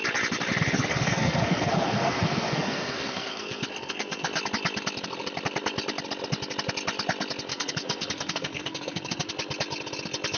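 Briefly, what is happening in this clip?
Petrol chainsaw running throughout, revving up and dropping back in repeated surges as the bar tip cuts letters into a wooden slab.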